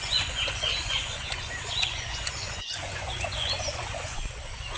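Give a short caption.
Forest ambience.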